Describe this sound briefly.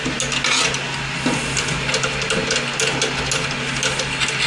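Irregular small clicks and taps from hands handling wire leads and connectors, over a steady low hum.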